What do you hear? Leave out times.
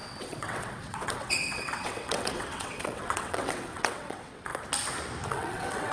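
Table tennis rallies: a celluloid-style ball clicking back and forth off paddles and the table in quick, irregular runs of sharp clicks. Voices can be heard in the background.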